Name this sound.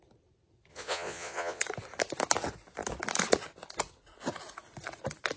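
foil pouch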